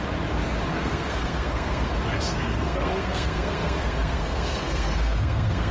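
Steady low rumble of a busy exhibition hall, with indistinct voices in the background.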